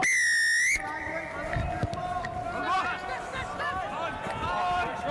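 A referee's whistle blown once, a single loud steady blast of under a second, signalling the start of play. Players' voices shouting follow.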